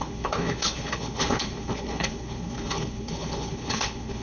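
Soft, scattered clicks and light scrapes of a measuring spoon scooping and levelling baking soda from its container, over a faint steady hum.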